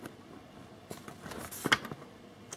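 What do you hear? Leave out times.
Cardboard box being handled and turned in the hands: short spells of rustling and scraping with a few sharp clicks and taps.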